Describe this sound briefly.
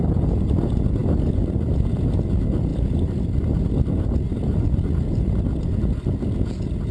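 Steady low rumble of wind buffeting the microphone and tyres rolling on asphalt, heard from a camera riding on a moving bicycle.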